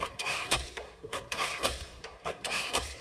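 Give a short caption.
Diesel pile hammer driving a concrete spun pile.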